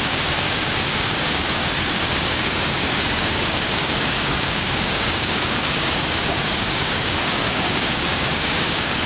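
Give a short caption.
Lake Creek Falls, a waterfall, pouring into a deep plunge pool, heard close up as a loud, steady rush of falling water.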